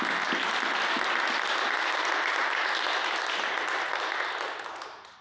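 Audience applauding, dense steady clapping that tapers off and stops near the end.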